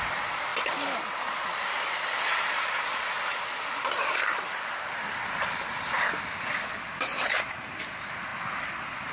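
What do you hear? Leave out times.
Snail meat and chillies sizzling steadily as they stir-fry in a steel wok. A metal spatula scrapes and clanks against the pan about a dozen times at irregular moments as the food is turned.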